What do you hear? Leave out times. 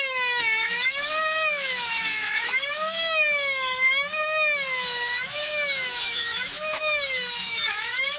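Electric wood router cutting a tenon in a wooden door piece.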